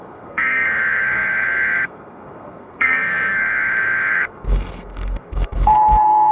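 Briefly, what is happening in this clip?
Emergency Alert System broadcast signal.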